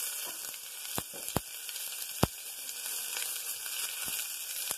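Sliced onion hitting hot ghee with cumin seeds in a pressure cooker: a steady sizzle that starts as the onion goes in, with scattered sharp pops and crackles.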